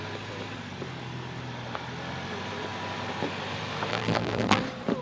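Ford Bronco engine running at low revs as it crawls over rock ledges, getting louder as it nears. Several sharp knocks and cracks of tyres and rock, the loudest about four and a half seconds in.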